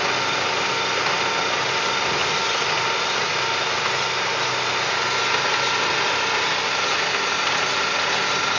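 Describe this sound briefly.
Butler Elgamill CSN10 bed mill running: a steady mechanical hum made of several steady tones.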